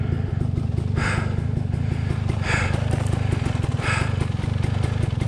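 Dirt bike engine idling steadily with a fast, even pulse. A short hiss comes about every second and a half over it.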